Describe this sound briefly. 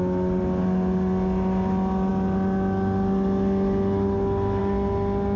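Race car engine heard from inside the caged cockpit, running hard.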